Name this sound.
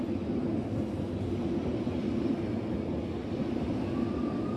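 train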